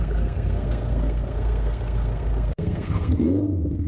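Motor vehicle engine running, the sound dropping out abruptly for an instant about two-thirds of the way through, then going on with rising and falling pitch.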